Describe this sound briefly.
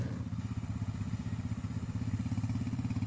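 The boat buggy's Kubota diesel engine running at a steady speed.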